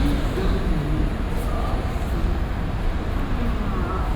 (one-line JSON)
{"title": "臺中火車站, Taichung City - At the station platform", "date": "2017-04-29 19:33:00", "description": "At the station platform, Station information broadcast, Train arrived at the station", "latitude": "24.14", "longitude": "120.69", "altitude": "79", "timezone": "Asia/Taipei"}